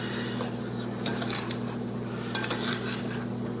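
Fresh blackberries coated in sugar and flour being stirred in a glass bowl, a utensil scraping and clicking faintly against the glass.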